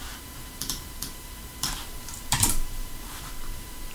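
A few scattered keystrokes and clicks on a computer keyboard and mouse, the loudest about two and a half seconds in.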